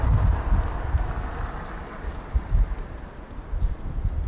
Scheepmakersstraat, The Hague, The Netherlands - road under the bridge
Train, leaves, cars. Zoom H1. Binckhorst project page.
Nederland, European Union